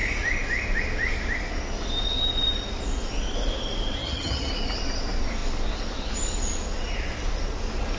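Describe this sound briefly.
Wild birdsong.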